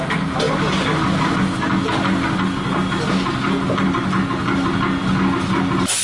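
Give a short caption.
Taiko drumming over a steady low hum.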